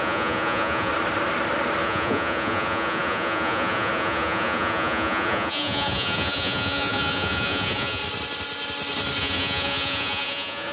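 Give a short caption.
Large circular rip saw cutting through timber: the blade runs with a steady whine under the loud noise of the cut.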